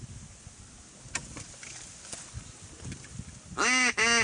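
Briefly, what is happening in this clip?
Duck call blown in a run of about ten loud quacks.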